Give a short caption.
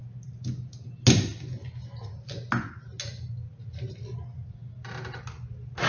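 Plastic clicks and knocks of a Fiat Palio's windscreen wiper blade being unclipped and pulled off the hooked end of its wiper arm.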